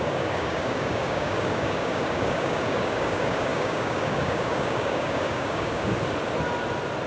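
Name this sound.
wind and surf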